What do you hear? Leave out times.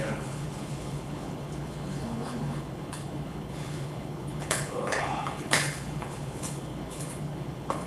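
A metal spoon stirring in a stainless steel pot, scraping and clinking against the pot's sides at irregular intervals.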